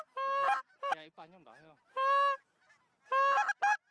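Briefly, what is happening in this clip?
Hand-blown Canada goose call sounding short, loud honks in quick runs with brief pauses, imitating honkers to draw a passing flock in.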